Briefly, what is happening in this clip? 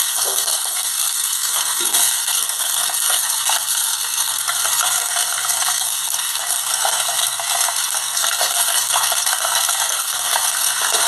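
Semolina (suji) batter sizzling steadily in hot oil in a nonstick frying pan, an even hiss, with faint soft sounds of hands pressing filling onto it.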